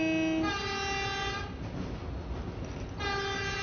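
Train horns: one steady blast ends under a second in, then a different, higher-pitched horn gives two blasts about a second and a half apart, with the rumble of a train running between them.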